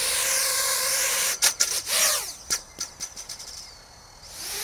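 Armattan Rooster 5-inch FPV quadcopter's brushless motors on 6S spinning up to a steady whine for a short hover test. About two seconds in there are a few clicks and the pitch falls as the throttle drops. The whine fades, then rises again near the end.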